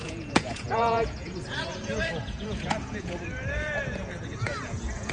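Players' shouted calls and chatter across an open softball field, with one sharp smack about half a second in as the pitch reaches the plate.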